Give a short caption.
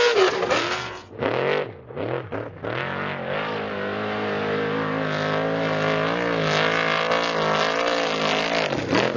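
Off-road race engines of trophy trucks and Class 1 buggies running hard through dirt turns, revving up and easing off as each vehicle passes. The sound changes abruptly several times.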